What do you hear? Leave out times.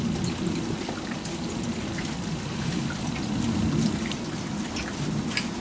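Raccoons eating kibble and hot dog pieces: faint chewing and munching with scattered small clicks.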